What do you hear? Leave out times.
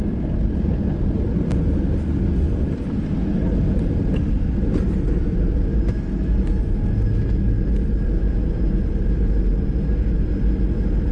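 Boeing 737-800 heard from inside the cabin: a loud, steady low rumble of the aircraft moving on the ground.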